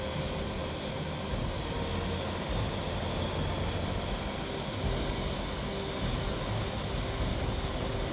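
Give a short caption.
Medical helicopter's turbine engine and rotor running steadily, with a high whine.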